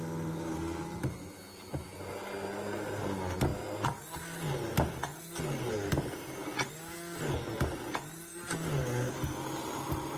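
Braun MultiQuick 9 hand blender's motor running while it blends a very thick, icy smoothie mix. The mix loads it down, and from about three seconds in its pitch sags and recovers several times, with sharp knocks in between.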